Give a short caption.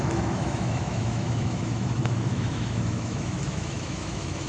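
A nearby motor vehicle's engine running.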